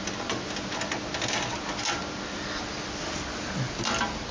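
Scattered light clicks and knocks of a circuit board and its parts being handled, with two louder knocks, about two seconds in and near the end.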